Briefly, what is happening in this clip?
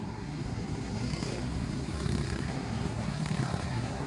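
Road traffic: nearby car, auto-rickshaw and bus engines running, a steady low rumble that grows slightly louder.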